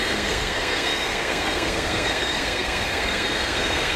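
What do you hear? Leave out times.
Airbus A340's four jet engines as it touches down, a broad rushing noise.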